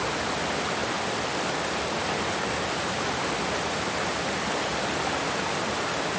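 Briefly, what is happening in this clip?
Waterfall: a steady, even rush of falling water that holds the same level throughout.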